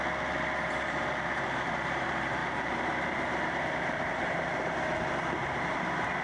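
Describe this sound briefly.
Bobcat skid-steer loader's diesel engine running steadily as the machine inches along a trailer's edge carrying a heavy pallet.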